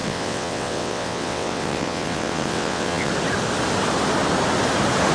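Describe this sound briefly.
Ocean surf: waves breaking and washing up a sandy beach.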